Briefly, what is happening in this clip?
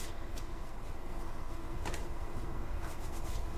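A baby wipe rustling and rubbing over an ink-covered paint roller as it is wiped clean, in a handful of short rustles, over a steady low hum.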